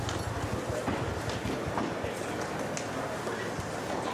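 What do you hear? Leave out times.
Indistinct chatter of several people.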